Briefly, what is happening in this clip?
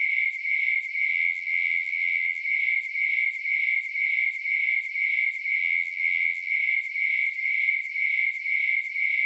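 Crickets chirping steadily at one high pitch, in an even, unbroken rhythm.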